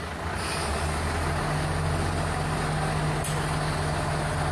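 Truck-mounted boom crane at work: the truck's engine runs steadily, driving the crane's hydraulics, and its hum grows louder about a second in as the load is lifted. Two brief clicks come in the second half.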